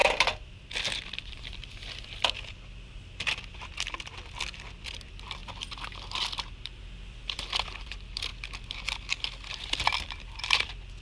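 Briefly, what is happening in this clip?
Hands rummaging through small goods in a wicker basket and plastic bags: irregular rustling and crinkling with sharp clicks and knocks as things are picked up and put down, over a steady low hum.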